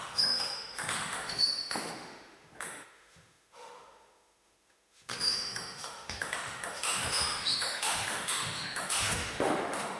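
Table tennis rally: the ball clicks rapidly back and forth between bats and table. There are two runs of hits, with a short pause of about two seconds near the middle.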